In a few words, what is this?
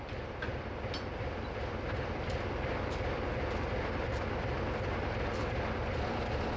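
diesel locomotive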